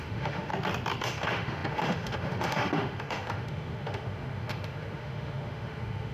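Thin plastic water jug crackling and clicking as it is handled and turned over, a quick irregular run of sharp crackles over the first three seconds, then only a steady low hum.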